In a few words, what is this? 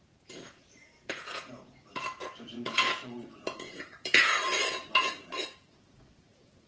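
spoon in mortar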